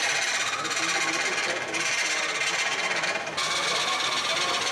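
A hollowing tool cutting the inside of a spinning wooden form on a wood lathe: a steady hissing shave as the shavings come off. The sound shifts about three and a half seconds in.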